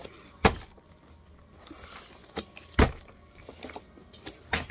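Sharp thumps on a padded play mat: one about half a second in, one about three seconds in, and two close together near the end, with low room noise between.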